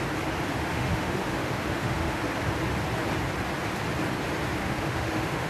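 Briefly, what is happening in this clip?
Heavy rain falling, a steady even hiss with no breaks.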